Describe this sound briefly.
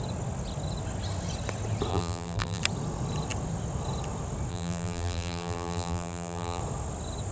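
Riverbank ambience.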